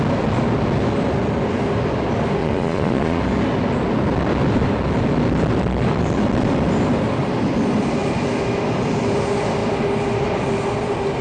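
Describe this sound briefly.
MRT train running, heard from inside the passenger car: steady rolling noise of the wheels on the track with a held hum and a fainter high whine.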